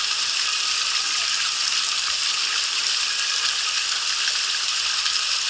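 Water running steadily down the entry of a water slide, an even, continuous hiss with no break.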